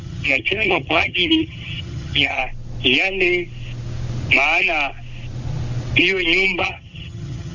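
A man speaking in short phrases, over a steady low hum.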